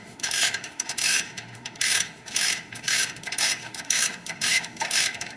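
Hand ratchet wrench clicking in short repeated bursts, about two or three a second, as it backs out a bolt holding the clutch pressure plate to the flywheel.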